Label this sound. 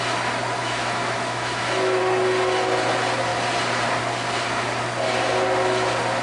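train horn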